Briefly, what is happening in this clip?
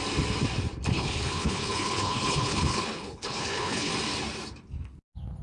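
Electric trailer winch running in several pulls with short stops, hauling a steel cargo box onto a flatbed trailer over log rollers, with low knocks from the load shifting.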